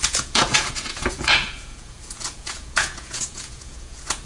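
Tarot cards being shuffled by hand: a run of soft, irregular card flicks and rustles, with one sharper snap about one and a half seconds in.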